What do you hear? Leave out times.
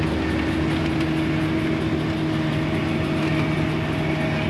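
Kubota DC-35 rice combine harvester running, its diesel engine and threshing works giving a loud, steady drone with an even hum.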